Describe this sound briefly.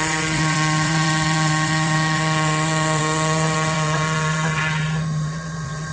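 Small CNC machine's spindle and stepper motors running while milling a printed circuit board: a mix of steady whining tones over a high hiss.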